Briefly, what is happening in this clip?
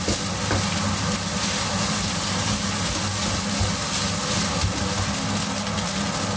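Beef fried rice sizzling in a nonstick wok while a silicone spatula stirs and pushes it around, with a few small scraping clicks. A steady low hum runs underneath.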